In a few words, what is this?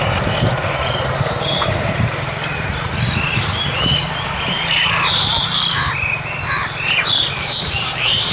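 bird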